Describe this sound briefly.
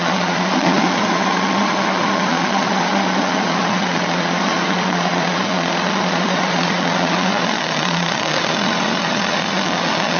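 Diesel engine of an L&T Case backhoe loader running steadily at a constant pitch while the backhoe digs rubble.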